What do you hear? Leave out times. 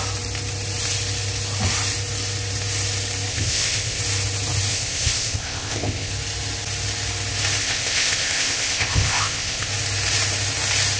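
Shredded cabbage, carrot and green pepper sizzling in oil in a nonstick frying pan as a slotted spatula stirs and tosses them.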